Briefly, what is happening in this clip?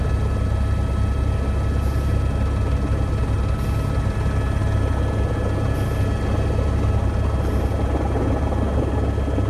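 Helicopter in flight heard from inside the cabin: a steady, loud low rumble with constant high whining tones over it.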